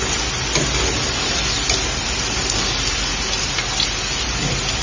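Potato fingers deep-frying in plenty of hot oil: a steady, even sizzle with a few faint ticks. The fries have crisped up.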